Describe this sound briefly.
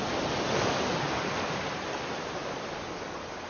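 Ocean surf breaking on the shore.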